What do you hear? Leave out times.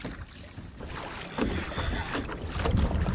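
Wind and water on open sea: a light even wash of wind and lapping water.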